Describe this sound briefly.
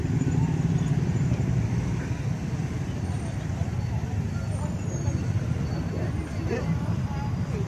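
Street crowd noise: motorbike and scooter engines running in slow, dense traffic, a steady low hum, mixed with the chatter of many people.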